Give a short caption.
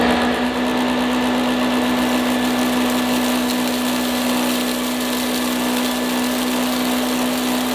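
1980 Hoover High Power Compact Exclusive (U2132) upright vacuum cleaner running steadily on its hose tools, just switched on.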